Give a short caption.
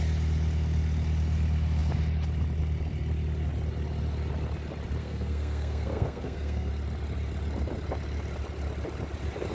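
Steady low engine drone from inside a moving road vehicle, with traffic noise.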